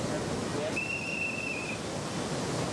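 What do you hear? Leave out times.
Krishna River in flood, its water rushing and churning in a steady, loud noise.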